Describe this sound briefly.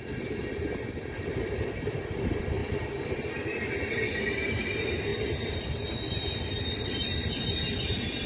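Double-deck regional train rolling away along the track with a steady low rumble of wheels on rail.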